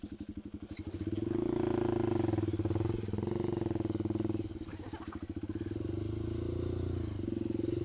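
Dirt bike engine under way on a rough trail: it chugs at low revs for about a second, then the throttle opens and it runs louder, easing off briefly around five seconds and dipping and rising again near the end as the rider works the throttle.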